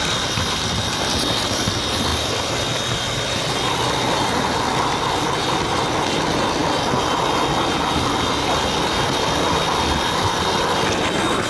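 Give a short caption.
Märklin model train running along the track, heard from the wagon carrying the camera: a steady whirring rumble of wheels on rails with a faint high motor whine.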